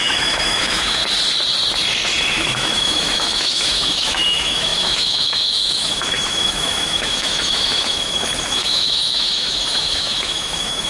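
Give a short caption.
Steady outdoor background noise with high, steady, insect-like tones.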